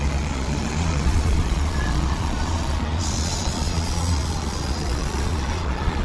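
Diesel engine of a Scania N230UD double-decker bus running steadily, a five-cylinder unit. A high hiss starts about three seconds in and lasts nearly three seconds.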